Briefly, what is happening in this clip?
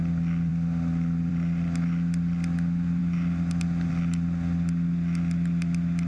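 Ultralight trike's engine and propeller droning steadily in cruise flight, with wind rushing past the microphone and scattered faint crackles.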